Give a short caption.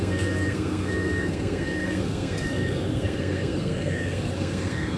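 Diesel engine of a 20-ton amphibious excavator with a Komatsu PC200 upper running steadily.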